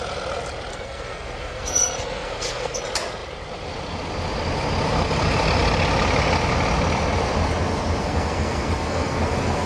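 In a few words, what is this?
diesel locomotive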